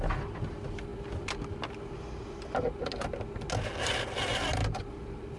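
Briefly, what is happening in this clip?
Hands-on electrical installation sounds: clicks and knocks of cables and fittings being handled.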